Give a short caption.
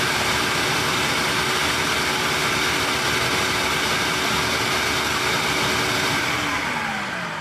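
Black+Decker food processor running steadily, blending hummus to a smooth paste.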